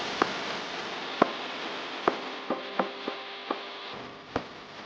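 Wooden spoon knocking and scraping against a frying pan while stirring minced beef and onion filling, about eight sharp knocks that come quicker in the middle, over a steady hiss of the filling frying.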